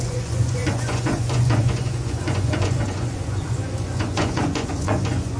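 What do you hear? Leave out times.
Paratha sizzling on a hot iron tawa over a gas burner turned up high, with a steady low hum under the frying. A metal spoon and a wooden spatula scrape and tap against the griddle now and then.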